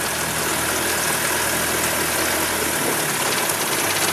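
Boat's outboard motor running steadily at low speed, with a constant hiss of water and wind. Its lowest note drops away about three seconds in.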